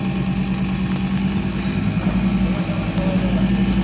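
A vehicle engine running steadily at low revs with an even pulsing hum, getting a little louder in the second half.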